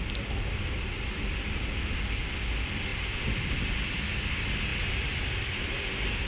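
Steady cockpit noise of a Boeing 777 taxiing: an even hiss over a low rumble, unchanging throughout.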